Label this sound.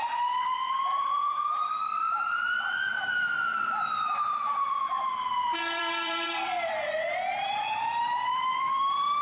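siren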